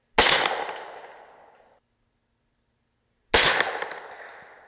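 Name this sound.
rifle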